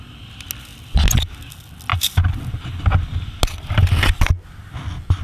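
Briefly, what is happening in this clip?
Irregular knocks and scraping rubs of handling noise on an action camera as it is jostled on the ground after a crash.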